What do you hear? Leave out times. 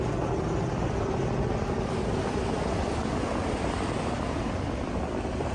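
Ocean surf and wind making a steady wash that swells up several times, with a low steady engine-like hum underneath.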